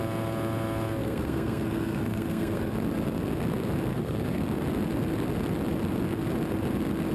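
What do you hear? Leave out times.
Light aircraft's engine droning steadily in flight, heavily buried under wind rush on an outside-mounted microphone.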